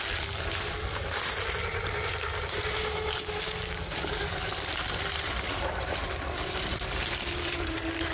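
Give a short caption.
Traxxas TRX4 RC crawler working over weathered wood and dry leaves: irregular crunching and scraping of its tyres, with a faint motor whine now and then.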